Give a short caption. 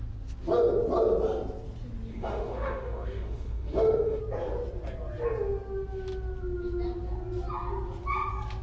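Shelter dogs barking and howling.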